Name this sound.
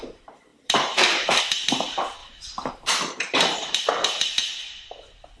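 footsteps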